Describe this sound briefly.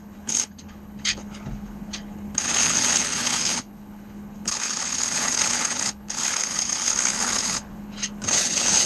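Electric arc welding on a steel strut frame.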